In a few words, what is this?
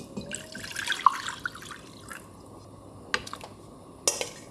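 pouring liquid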